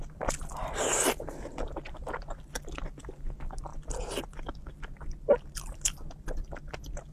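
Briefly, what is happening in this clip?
A person biting and chewing braised pork belly, with many small mouth clicks throughout.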